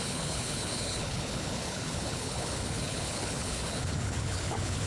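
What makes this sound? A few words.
hiss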